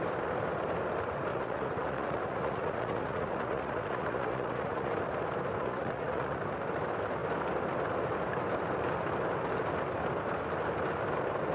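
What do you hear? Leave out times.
Gentle rain falling steadily on a window: an even hiss without single drops or other sounds standing out.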